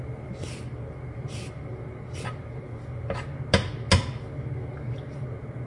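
Vegetable peeler shaving strips off an asparagus spear on a wooden cutting board: a short rasping stroke about once a second, with two sharper knocks around four seconds in, over a steady low hum.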